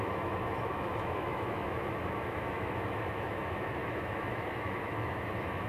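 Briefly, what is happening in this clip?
Boeing 747 jet engines running, a steady rumble with a faint whine that slowly fades.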